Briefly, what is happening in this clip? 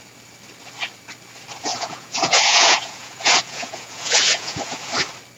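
Short, faint rustling and crinkling of craft materials being handled, in about eight separate bursts.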